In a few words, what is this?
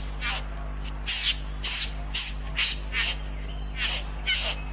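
bird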